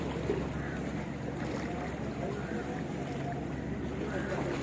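Steady low hum of a distant boat engine under waterside wind noise.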